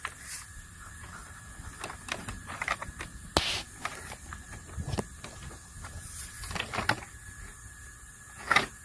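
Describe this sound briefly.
Plastic car-door trim panel being handled and positioned against the door: scattered light knocks, clicks and rubbing.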